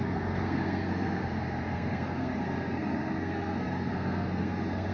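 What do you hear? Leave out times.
1995 Mack CH613 tractor's diesel engine pulling a lowboy trailer.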